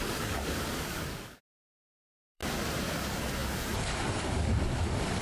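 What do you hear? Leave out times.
Waterfall pouring into a pool, a loud steady rush of falling water.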